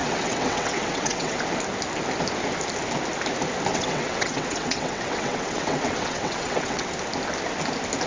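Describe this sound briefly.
Rain falling on a corrugated translucent plastic canopy roof.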